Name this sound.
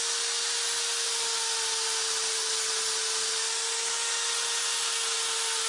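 chainsaw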